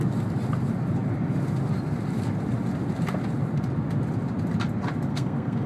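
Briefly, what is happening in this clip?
Steady low running rumble of an N700 series Shinkansen travelling at speed, heard inside the passenger cabin.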